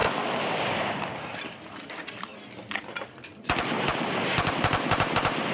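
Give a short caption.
Heavy, close gunfire.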